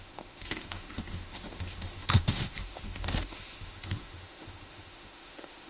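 A cat kneading a fleece blanket: soft rustling and scratching of the fabric under its paws, with a few sharper clicks in the middle, loudest about two seconds in, then dying away.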